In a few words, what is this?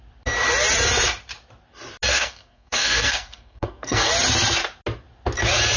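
cordless drill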